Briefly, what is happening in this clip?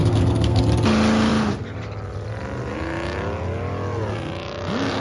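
A '56 Chevy drag car's engine runs steadily and loudly on the starting line.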